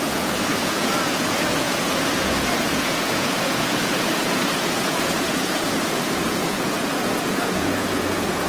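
Creek water rushing over a rocky cascade: a steady, even rush of flowing water.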